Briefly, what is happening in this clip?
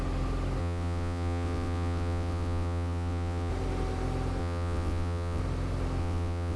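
Diamond DA40 light aircraft's piston engine running steadily at low power in the cabin after landing.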